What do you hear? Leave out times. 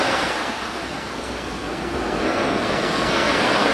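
Sea surf on a beach: a steady rush of waves that swells and ebbs.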